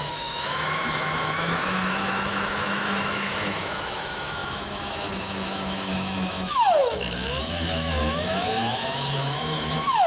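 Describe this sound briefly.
A power cutting tool slicing through the rusty sheet-steel sill panel, its whine rising and sagging as it bites into the metal.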